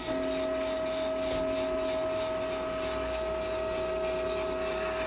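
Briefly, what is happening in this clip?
3D printer's stepper motors whining at a steady pitch as the print head lays down filament.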